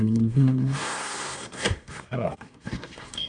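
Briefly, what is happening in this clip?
Cardboard shipping box being opened by hand: packing tape ripping and cardboard flaps rustling and scraping in irregular bursts.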